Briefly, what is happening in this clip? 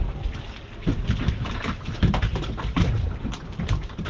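Wind buffeting the microphone and water lapping and slapping against the hull of a drifting boat, with many small irregular knocks.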